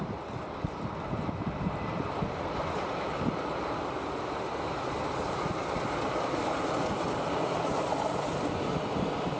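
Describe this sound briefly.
Steamrail's K-class steam locomotive K183 running with a train of carriages, its sound growing louder as it approaches.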